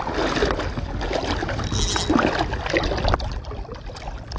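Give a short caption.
Someone wading through knee-deep seawater.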